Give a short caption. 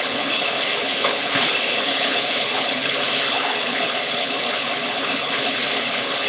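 Diced pork sizzling steadily in a hot pot.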